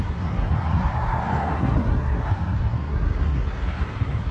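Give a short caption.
Wind buffeting the microphone of a camera moving along a street: a steady low rumble that swells and eases, with road traffic sounds mixed in.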